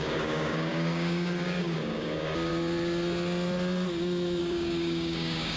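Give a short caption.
125cc race minibike engine heard on board at racing speed, its revs rising and falling again and again through the gears and corners, with wind rushing over the microphone.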